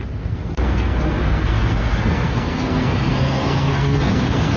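Street traffic noise: a steady rumble of road noise with a motor vehicle's engine hum, coming in abruptly about a second in and getting louder toward the end.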